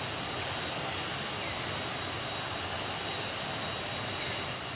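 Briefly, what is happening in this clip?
Steady outdoor background noise.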